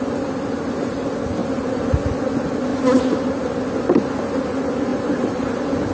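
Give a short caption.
Honey bees buzzing around an open wooden hive, a steady low hum, with a few brief knocks.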